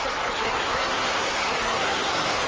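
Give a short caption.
Loud, steady rushing of falling water, like a pool waterfall or spillway, starting and stopping abruptly.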